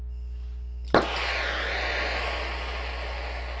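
DHC2000 torch with an air-acetylene tip, running on acetylene alone at 4 psi, lit with a flint striker. It catches with a sharp pop about a second in, then the flame burns with a steady, loud hiss.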